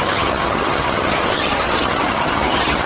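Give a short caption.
Insects chirping steadily in one thin high tone.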